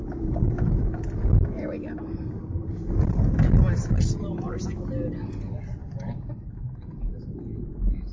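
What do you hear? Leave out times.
Car heard from inside the cabin: a few sharp knocks and rattles while it rolls slowly across a bridge.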